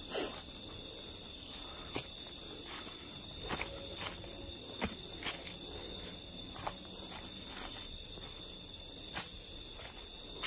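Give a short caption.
Steady high-pitched chorus of forest insects, with irregular footsteps on dry leaf litter underneath.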